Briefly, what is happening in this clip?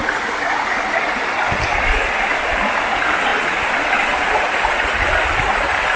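Flowing water, a stream running steadily.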